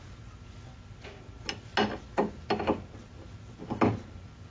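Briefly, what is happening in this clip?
Scattered metal clicks and clinks of combination wrenches on a tie rod end and its jam nut as the nut is tightened. There are about nine sharp, irregular clicks.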